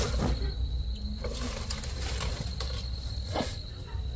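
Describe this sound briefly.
Insects, crickets or similar, trilling steadily on one high note.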